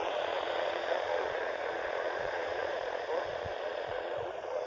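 Handheld FM radio hissing with steady static, receiving an ISS downlink that is fading out near the edge of its footprint.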